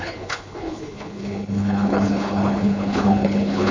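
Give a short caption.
Beko front-loading washing machine on its Mini 30° cycle.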